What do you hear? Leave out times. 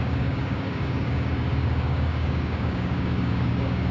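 Steady machinery noise from a ship's running diesel generators: a constant hum of low tones under a broad hiss.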